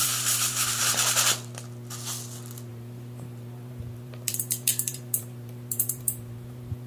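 Hard beads rattling in a small clear cup for about two seconds. After a pause, several quick runs of small sharp clicks follow as beads are dropped into a metal mixing bowl. A steady low hum runs underneath.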